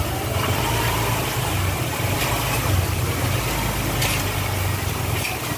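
An engine running steadily, a low even hum that cuts off abruptly at the end.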